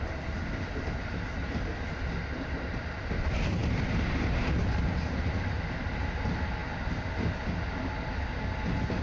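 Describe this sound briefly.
Steady running noise of a Tokaido Line electric train heard from inside the passenger car.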